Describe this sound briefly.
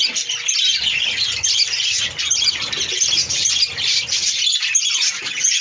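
A flock of budgerigars chattering and warbling together without pause, a dense mass of overlapping chirps and squawks.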